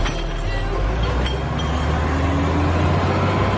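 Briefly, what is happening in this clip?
Plastic toy trucks' wheels rolling over concrete paving stones as the trucks are towed in a line: a steady, rough rumble with scattered clicks and clatter.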